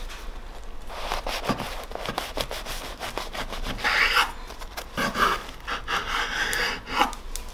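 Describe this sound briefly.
Long knife sawing through shawarma rolls wrapped in thin lavash flatbread: irregular rubbing, scraping strokes and small taps of the blade on a wooden cutting board.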